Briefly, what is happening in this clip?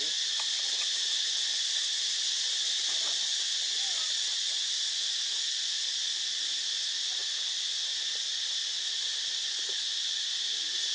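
Steady outdoor insect chorus, a continuous high buzzing hiss, with a few faint short low calls now and then underneath.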